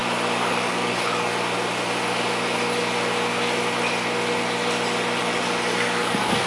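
Aquarium pump humming steadily under a constant hiss of water running through a high-flow wet/dry filter, with a soft low bump near the end.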